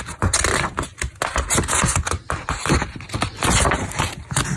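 Pages of a paperback book being turned by hand: a quick, irregular run of paper rustles and crackles with small taps.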